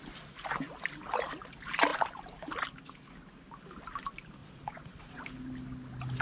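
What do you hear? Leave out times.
Shallow lake water splashing lightly as a northern water snake is lowered into it and let go: a few short splashes.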